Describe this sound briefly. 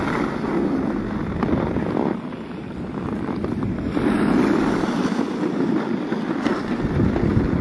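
Skis sliding and scraping over groomed, packed snow, a continuous rushing hiss that rises and falls in long swells, mixed with wind buffeting the microphone.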